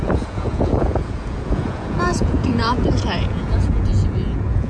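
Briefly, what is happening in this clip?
Outdoor rumble, like traffic and wind on a phone's microphone, with indistinct voices talking now and then.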